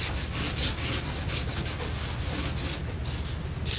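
Ink pen scratching faintly across paper in many quick, short strokes.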